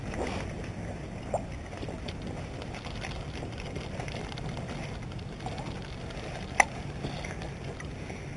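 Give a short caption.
Near-quiet water surroundings, with a low hiss and a few faint, sharp, separate clicks and knocks.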